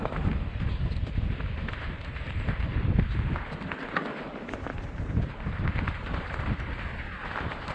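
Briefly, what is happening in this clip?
Mountain bike riding over a rocky dirt trail, heard from a helmet-mounted camera: wind rumbling on the microphone, tyres crunching over loose stones, and the bike rattling with scattered knocks.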